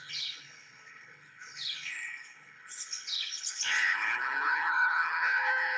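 A cow mooing: one long moo starting about three and a half seconds in, rising in pitch and then held, that cuts off suddenly. A few short bird chirps come before it.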